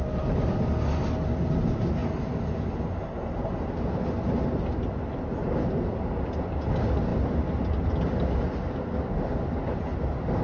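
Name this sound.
train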